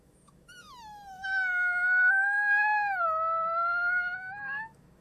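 Wolf pup howling: one long howl that starts about half a second in, slides down in pitch at first, holds fairly steady with a slight dip, and flicks briefly upward just before it stops.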